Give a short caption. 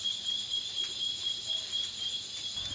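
Crickets chirring steadily in a high, fast-pulsing trill.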